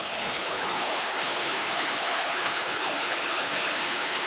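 Turboprop engines of a de Havilland Canada DHC-6 Twin Otter seaplane running at high power, heard from inside the cabin as a steady loud drone. A thin high turbine whine sits over it and rises slightly near the end.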